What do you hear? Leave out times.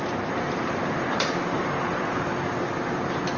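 Steady hum and hiss of a stationary electric train's onboard equipment, with a few sharp metallic clicks and knocks from the coupling gear between two cars as it is worked by hand.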